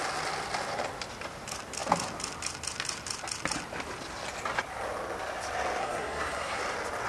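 Skateboard wheels rolling on street asphalt with a steady rumble, over the noise of passing traffic. There is a sharp clack from the board about two seconds in, and a few lighter clicks follow.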